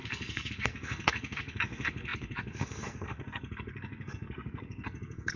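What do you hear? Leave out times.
A small engine running steadily with a fast, even pulsing beat, with short sharp chirps scattered irregularly over it.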